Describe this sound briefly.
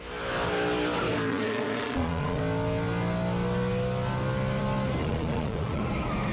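Race car engines at high revs, accelerating and shifting through the gears: the pitch climbs and falls back again and again.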